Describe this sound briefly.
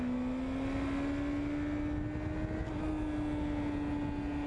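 Suzuki Bandit 600's inline-four engine running under way, heard from on the bike.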